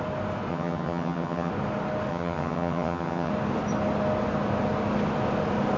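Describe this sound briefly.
Class 45 'Peak' diesel-electric locomotive's Sulzer twelve-cylinder engine running as the locomotive moves slowly past, growing steadily louder as its engine room comes alongside.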